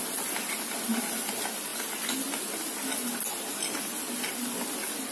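A person quietly chewing a bite of fried meat-filled pancake, with small mouth clicks and smacks at irregular moments.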